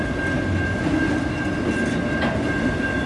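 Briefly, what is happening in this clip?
Freight train cars, autoracks and a centerbeam flatcar, rolling past at speed with wheels clacking over the rail joints.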